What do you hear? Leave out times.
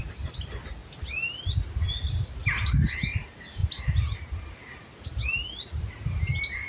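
Several songbirds singing together, with many short chirps, trills and quick rising calls overlapping throughout.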